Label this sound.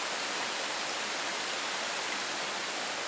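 river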